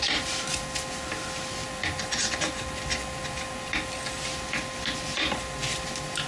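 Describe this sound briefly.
Steel change gears and shafts of a Boxford lathe's lead screw gearbox clinking and knocking as they are handled and slid into place in the cast-iron casing.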